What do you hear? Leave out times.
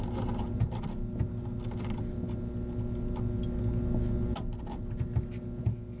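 Water sloshing and dripping as a marine air-conditioner sea strainer is opened and its fouled basket lifted out, with scattered clicks and knocks from handling the metal fittings. A steady electrical hum runs underneath and drops out for stretches.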